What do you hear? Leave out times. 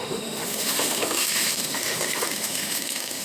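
A knife tapping on a wooden cutting board in scattered knocks.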